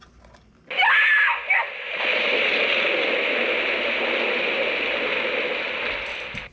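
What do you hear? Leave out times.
The figure's small built-in sound-box speaker playing a sound clip.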